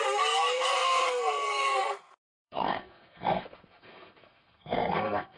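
An animal's long drawn-out call, its pitch rising then falling, lasting about two and a half seconds. After a short gap come several short, rough grunts of wild boar.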